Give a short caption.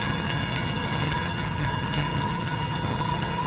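Grade-crossing bell ringing with a steady, even clang while a CP GE AC4400CW diesel locomotive approaches.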